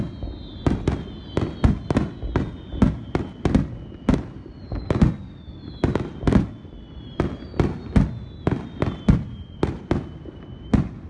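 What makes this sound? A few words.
fireworks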